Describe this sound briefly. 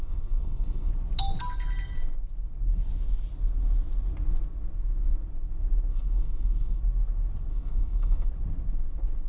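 Steady low rumble of a vehicle driving slowly along a rough, potholed road.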